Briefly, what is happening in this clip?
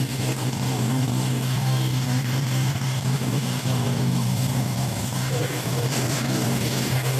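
Two-stroke chainsaw cutting steadily as it rips a log lengthwise into planks.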